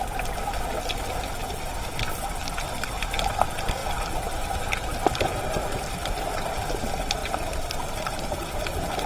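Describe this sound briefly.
Underwater reef ambience picked up by an action camera inside its waterproof housing: a steady, muffled watery rush with many short, sharp clicks scattered throughout.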